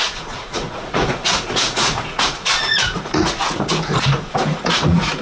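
Hurried footsteps and heavy panting breaths from people rushing through a room, with a short high squeak about three seconds in, fading away near the end.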